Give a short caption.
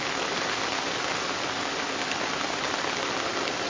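Steady rain falling on the forest foliage: an even hiss sprinkled with faint drop ticks.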